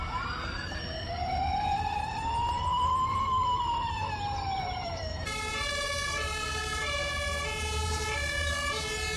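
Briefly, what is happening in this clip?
Emergency-vehicle siren cycling through its patterns.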